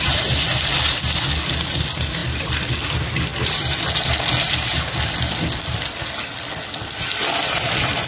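Unniyappam batter sizzling as spoonfuls drop into hot coconut oil in the wells of an unniyappam pan. It makes a dense crackling hiss that swells several times, as each new spoonful goes in.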